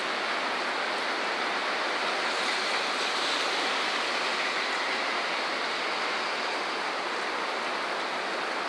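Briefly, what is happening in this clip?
Heavy rain pouring onto a flooded city street, a steady loud hiss, with car tyres swishing through the standing water.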